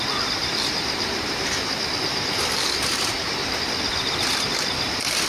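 Steady outdoor background hiss with a faint, high, steady insect trill, broken by a few brief hissing bursts, the longest near the end.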